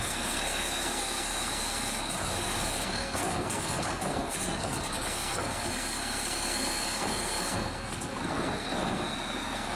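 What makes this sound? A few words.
garbage truck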